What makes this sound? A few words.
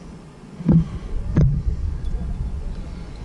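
thump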